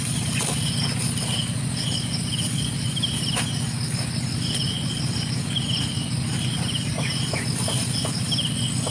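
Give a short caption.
Insects chirping in a steady, rapid pulse over a steady low hum, with scattered rustles and snaps of dry rice stalks being gathered by hand.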